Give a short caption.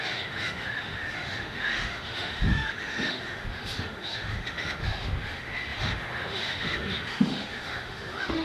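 A dense chorus of many birds calling over one another without a break. A few dull low thumps stand out.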